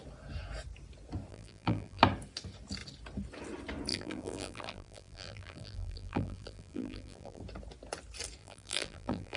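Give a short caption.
Close-up eating sounds of a person eating rice and curry by hand. Chewing and wet mouth noises come with irregular sharp clicks and smacks.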